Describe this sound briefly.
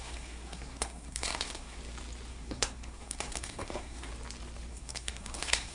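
Hands squeezing and crumbling soft blocks of fresh gym chalk into powder: irregular soft crunches and crackles throughout, over a steady low hum.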